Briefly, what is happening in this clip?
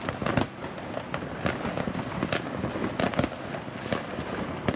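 Many fireworks and firecrackers going off at once from all around: a dense, unbroken crackle with frequent sharp bangs at irregular intervals.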